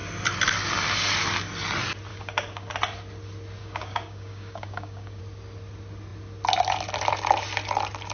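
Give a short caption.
Kitchen handling sounds while frothing milk for coffee.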